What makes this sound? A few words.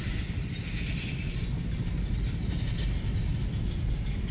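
car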